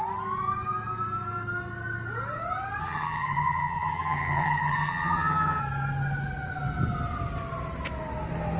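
Fire engine's siren wailing in slow rising and falling sweeps as the engine drives away, with a low engine rumble underneath.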